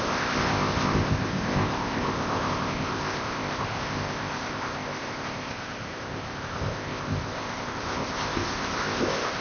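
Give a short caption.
Sea waves washing and breaking against shoreline rocks: a steady rush of surf, with wind across the microphone.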